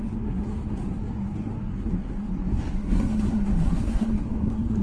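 Setra bus driving along the road, heard from inside the passenger cabin: a steady low rumble of engine and road noise that swells louder about three seconds in.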